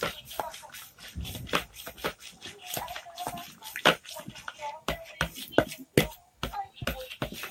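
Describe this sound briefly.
A metal spoon beating raw eggs in a plastic bowl.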